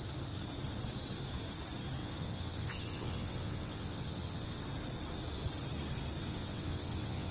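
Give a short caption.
Insects keeping up a steady, unbroken high-pitched trill, over a faint low rumble.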